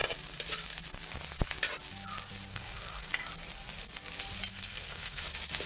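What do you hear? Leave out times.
Garlic and onions sizzling in hot oil in a metal wok.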